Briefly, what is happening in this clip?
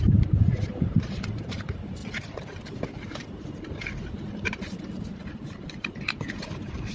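Cardboard toy packaging being handled.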